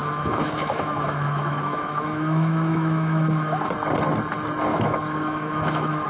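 Water slapping and splashing against the hull of a wooden outrigger fishing boat, with several sharp knocks, over a steady hiss and a low hum that shifts in pitch every second or so.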